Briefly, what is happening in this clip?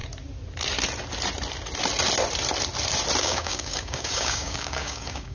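A plastic courier mailer bag being torn open and crumpled by hand, in irregular bursts of crinkling with some tearing.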